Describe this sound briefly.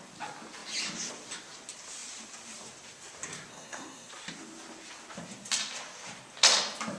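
Handling noise from a handheld camcorder being moved about: scattered rustles and light knocks.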